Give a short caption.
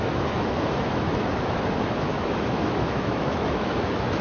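The Kern River rushing over and around boulders, a steady loud sound of flowing water. A few short splashes stand out.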